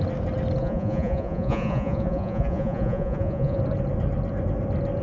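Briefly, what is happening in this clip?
Cabin noise inside the Shanghai Maglev train as it accelerates.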